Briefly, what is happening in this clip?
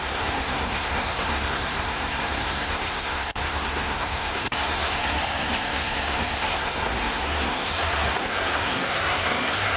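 A 1969 Volkswagen Type 3 Squareback's air-cooled flat-four engine, fitted with dual carburettors, idling steadily.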